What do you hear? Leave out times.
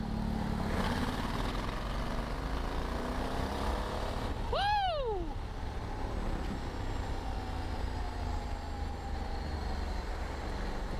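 Honda Africa Twin 1084 cc parallel-twin engine pulling under acceleration, its note rising and dipping as the DCT automatic gearbox shifts, under heavy wind rumble on the camera microphone.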